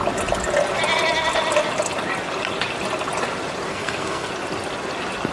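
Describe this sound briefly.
Water pouring from a large plastic jug into a kettle, a faint steady trickle.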